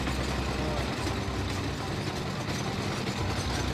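Engine of a well-drilling rig running steadily, with a fast rhythmic low-pitched chug.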